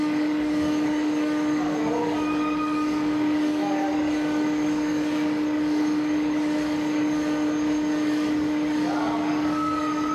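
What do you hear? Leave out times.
CNC router spindle running at 18,000 RPM, its steady hum at the spindle's rotation pitch, over the dense noise of an Onsrud 52-624 router bit cutting Precision Board PBLT-15 high-density urethane board at 360 inches per minute.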